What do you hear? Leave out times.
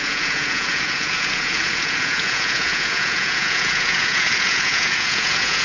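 Racing kart engine running steadily under way, heard from the driver's helmet.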